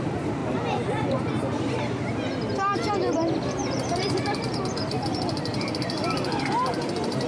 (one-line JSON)
{"title": "Parc des Buttes-Chaumont, Paris, France - Buttes Chaumont Park [Paris]", "date": "2011-05-16 15:14:00", "description": "Un samedi, Des enfants jouent avec un pistolet en plastique au parc .foule.des mister freezes.\nKids playing with a toy gun in the park.Nice Day.", "latitude": "48.88", "longitude": "2.38", "altitude": "66", "timezone": "Europe/Paris"}